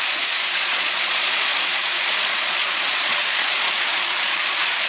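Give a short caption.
Thick bacon frying in its own fat on an electric griddle set to 425°F: a steady, loud sizzle.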